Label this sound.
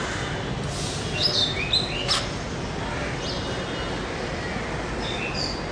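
bird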